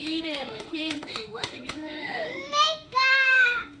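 Young children's excited voices and squeals, with a few sharp clicks in the first half and one long, high-pitched squeal about three seconds in.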